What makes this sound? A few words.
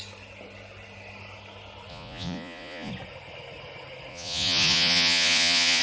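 rotary tool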